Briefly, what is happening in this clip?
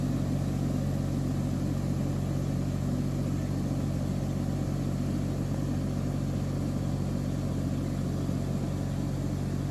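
Engine of a ride-on boom sprayer running at a steady speed while it sprays, a constant low hum that grows slightly fainter as the machine moves away.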